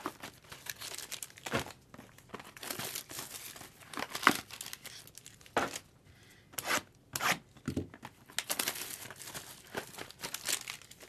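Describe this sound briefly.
Packaging being handled at the table: irregular crinkling and rustling with scattered louder crackles.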